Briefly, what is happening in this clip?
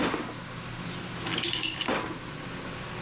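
Ratchet pipe threader being worked stroke by stroke on a 1/2-inch steel pipe.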